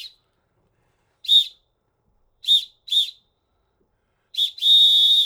Sound effects > Objects / House appliances
A fox 40 whistle blowing.